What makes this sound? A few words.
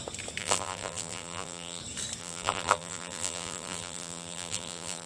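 food handling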